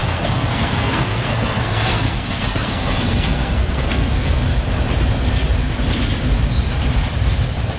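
Double-stack intermodal container train's well cars rolling past, a steady rumble of wheels on rail. It drops away near the end as the last car clears.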